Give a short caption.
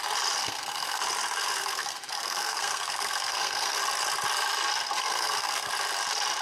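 Manual chain hoist worked hand over hand: the hand chain clatters and rattles steadily through the hoist as it lifts the heavy cast iron knee of a milling machine.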